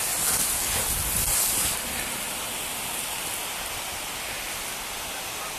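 Soft rustling and crunching of deep powder snow being pushed through, strongest in the first two seconds, then settling to a faint steady hiss.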